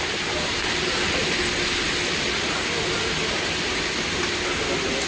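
Steady sizzling hiss of turkey smoked sausage, onions and bell peppers frying in a steel pan under a heap of fresh cabbage, with a couple of faint ticks.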